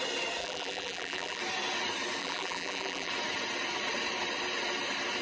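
Toy washing machine switching on with a click, then running steadily with a loud, even noise.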